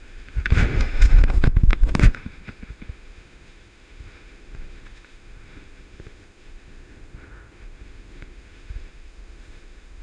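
Dog sled gliding over a snowy trail: a faint, steady hiss of the runners on snow. About half a second in there is a loud scraping, crunching noise that lasts under two seconds.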